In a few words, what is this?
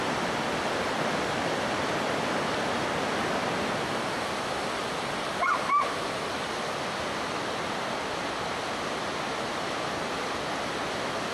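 river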